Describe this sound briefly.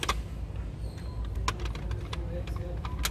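Glass nail polish bottles clinking against each other and the plastic shelf as they are picked up and set down: a handful of sharp, separate clicks over a low steady store hum.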